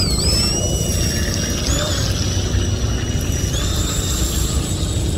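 Volantex SR65 RC speedboat's electric motor whining as the boat runs on the water. The pitch swoops up as it starts, steps higher about one and a half seconds in and again about three and a half seconds in, then slowly sinks, following the throttle. A steady low rumble sits underneath.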